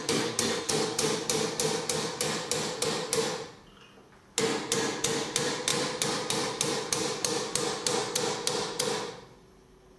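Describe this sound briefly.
Hand stitching of a rasp.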